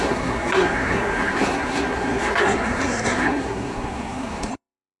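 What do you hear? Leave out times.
Roland GX-24 vinyl cutter running a contour cut, its servo-driven cutting carriage and grit rollers moving the blade and paper with a steady mechanical whirr and a few sharp clicks.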